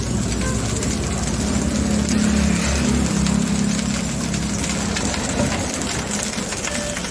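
Street traffic: a motor vehicle's engine running nearby, a low rumble that swells in the middle and eases off, over faint ticks of a metal ladle scraping a wok of fried rice.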